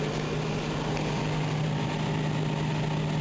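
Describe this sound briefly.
Small 12-watt two-speed 12-volt DC fan, about six inches across, running on a homemade cooler air conditioner: a steady motor hum with air rush.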